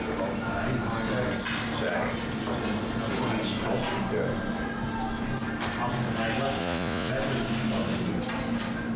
Flugplatz Helgoland (HGL), Düne, Helgoland, Deutschland - flughafenrestaurant helgoland
flughafenrestaurant helgoland, düne 13, 27498 helgoland